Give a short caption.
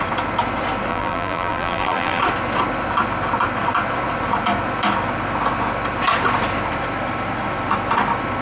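Scattered, irregular clicks and taps of a small screwdriver and wires at an alarm panel's screw terminals and metal enclosure, over a steady background hiss.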